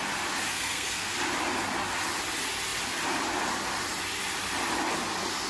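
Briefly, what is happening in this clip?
Rotary carpet-scrubbing machine running, its electric motor driving a brush pad that swishes through soapy foam on a rug. The swish swells and eases in a steady rhythm with each back-and-forth sweep.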